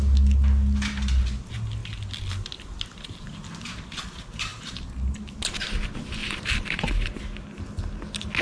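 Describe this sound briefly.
Irregular rustling, scratching and sharp clicks from Maltese dogs moving about, with fur and paws brushing and knocking against the camera.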